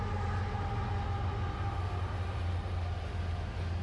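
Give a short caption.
A diesel-hauled freight train approaching and passing.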